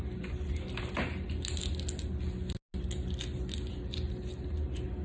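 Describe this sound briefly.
Boiled crawfish being cracked and peeled by gloved hands, with chewing.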